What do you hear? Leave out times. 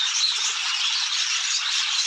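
Many small aviary birds chirping and chattering in a continuous dense wash.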